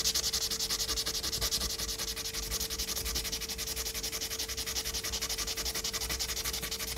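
A small plastic RC car suspension part being sanded on fine 1000-grit sandpaper laid flat, with quick, even back-and-forth strokes, several a second, to take material off so the part fits.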